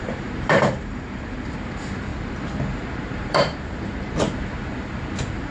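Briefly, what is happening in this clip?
A handful of short, sharp metal knocks and clicks as the cylinder of a 1995 Arctic Cat ZR 700 two-stroke snowmobile engine is worked down over the piston and rings onto the crankcase studs.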